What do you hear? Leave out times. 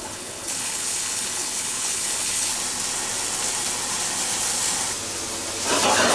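Chopped mushrooms and onions sizzling in oil in a frying pan over a gas flame as they sweat, a steady hiss.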